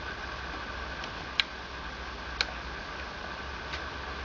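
A few short, sharp clicks, roughly a second apart, from a multimeter's metal test probe being handled against a battery pack's contacts, over a steady background hum.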